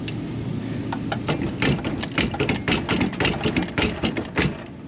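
Metal clunks and rattles as a stuck boat-trailer coupling is worked at on a tow ball, many quick knocks in a burst from about a second in, over a vehicle engine idling.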